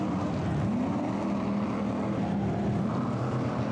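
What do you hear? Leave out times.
Lifted mud trucks' engines revving hard through a mud pit.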